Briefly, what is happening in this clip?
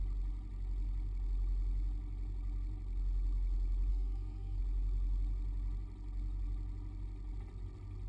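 Engines of a Honda Pioneer 500 side-by-side and a Honda Foreman 500 ATV running at low trail speed over rough ground, with a heavy low rumble and knocks from the bumpy ride.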